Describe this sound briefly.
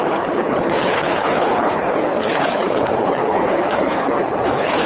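Fireworks and firecrackers going off in a dense, unbroken barrage of crackles and bangs, loud throughout with no pause.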